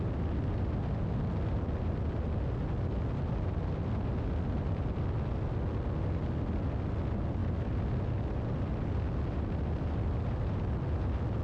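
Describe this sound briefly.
Piper Pawnee tow plane's piston engine and propeller running steadily at high power while towing a glider, a loud even drone with no change in pitch.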